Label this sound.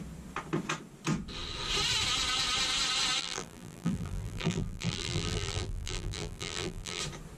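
power drill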